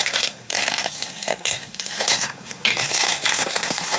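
Packaging crinkling and rustling as hands open a small cardboard toy blind box: a dense run of short crackles.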